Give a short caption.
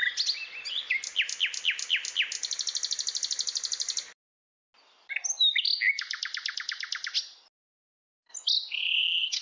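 Sikatan londo songbird singing.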